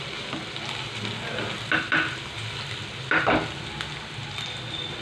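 Chopped onions sizzling steadily as they fry in mustard oil in a nonstick kadhai, being browned to a reddish colour. A spatula scrapes and knocks against the pan in two quick pairs, about two seconds in and again a little past three seconds.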